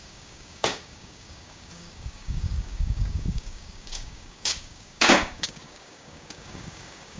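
Skateboard on a concrete floor: a sharp clack of the board about half a second in, its wheels rolling for about a second, then more clacks of the board hitting the concrete, the loudest a little past halfway.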